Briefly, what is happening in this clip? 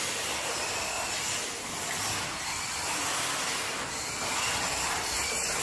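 Homemade 1:24 Jaguar XJR9 slot car lapping a large multi-lane track.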